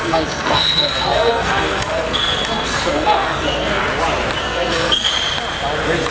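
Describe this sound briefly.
Table tennis balls clicking off tables and paddles across a busy gym hall, with short high squeaks from shoes on the wooden floor scattered throughout, over a murmur of voices.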